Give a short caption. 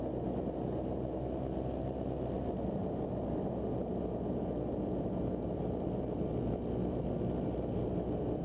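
Paramotor engine and propeller running steadily in flight, heard from the pilot's harness.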